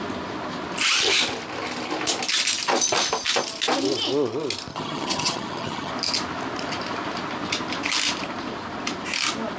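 Plastic clicks and rattles as Beyblade spinning tops are fitted onto their launchers, with two short, loud hissing rushes, one about half a second in and one near the end.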